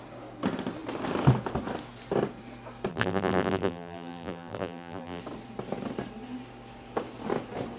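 Camera handling noise as the camera is moved and set down on the floor: a run of knocks, rubs and scrapes, loudest about one and a half seconds in, then scattered clicks.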